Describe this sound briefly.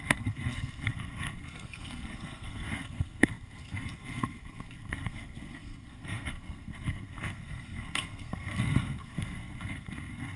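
Paddle strokes and water sloshing around a stand-up paddleboard, with a few sharp knocks.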